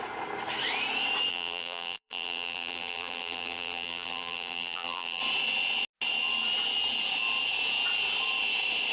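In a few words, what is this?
RC helicopter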